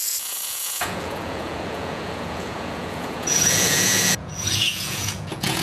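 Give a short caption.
Shop fabrication noise.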